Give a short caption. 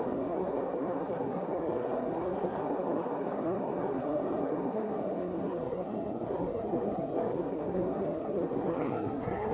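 Mazda MX-5 1.8 Turbo driving at speed on a track, heard from a camera mounted on the outside of the car.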